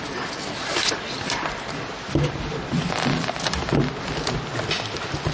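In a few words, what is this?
lectern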